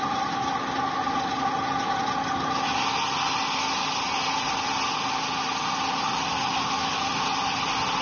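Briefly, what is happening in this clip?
Multi-blade rip saw running steadily with a constant whine.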